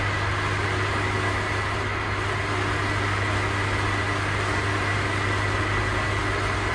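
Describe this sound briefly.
A 1995 GoldStar passenger lift travelling down between floors, heard from inside the car: a steady low hum with a thin high whine over an even hiss.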